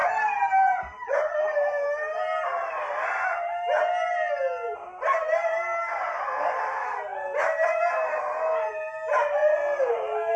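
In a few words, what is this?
husky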